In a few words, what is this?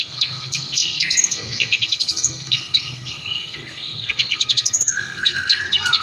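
shrike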